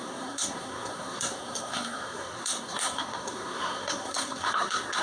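Plastic snack packet crackling and clicking in the hands as it is worked open after a cut too close to the seal failed to open it: a few separate crisp clicks, then a quicker run of crackles near the end.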